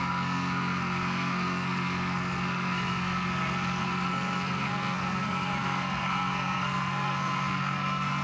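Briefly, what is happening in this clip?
BMW E36 M3 straight-six race engine running hard under racing load, heard from inside the stripped cabin.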